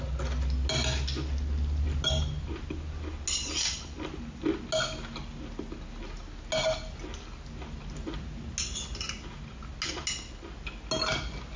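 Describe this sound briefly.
Metal fork and spoon clinking and scraping against a ceramic plate while eating noodles in gravy.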